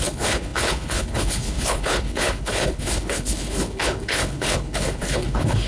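A deck of tarot cards being shuffled by hand: a quick, irregular run of soft card clicks and flicks, over a faint low hum.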